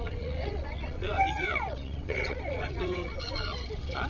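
Voices chattering over a steady low hum, with one loud high call that rises and falls about one and a half seconds in.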